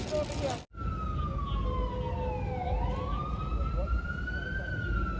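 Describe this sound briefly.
Emergency-vehicle sirens over steady city traffic rumble.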